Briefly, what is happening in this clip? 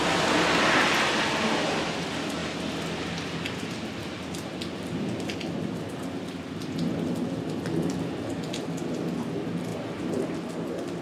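Steady rain with single drops ticking, and thunder rumbling in slow swells.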